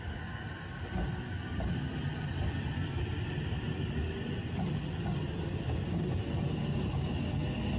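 JR Central 313-5000 series electric train moving slowly along the platform: a low rumble of wheels on rail with scattered clicks over the joints, and a thin electric motor whine that rises slowly in pitch in the second half as the train picks up speed.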